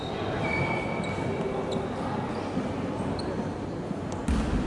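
Reverberant basketball-gym noise: sneakers squeaking on the hardwood court over a steady hall hubbub, with one basketball bounce about four and a half seconds in.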